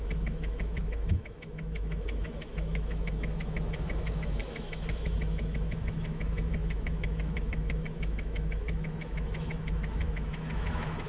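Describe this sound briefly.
Engine idling steadily with a rapid, even ticking.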